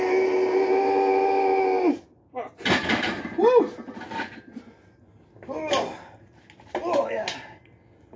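A man straining under a heavy bench press set: a long, loud, held groan for about two seconds, then a series of short grunts and heavy breaths between reps, ending in a breathy "whew" near the end.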